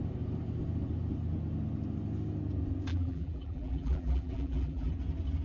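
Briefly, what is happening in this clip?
A 2011 Camaro SS's LS3 V8 with a large, high-overlap camshaft, heard from inside the cabin as the car slows and the revs fall from about 1,800 rpm to idle.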